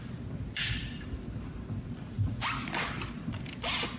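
Hands handling a metal valve: a sharp click about a second in, then a few brief, soft scraping and rustling sounds.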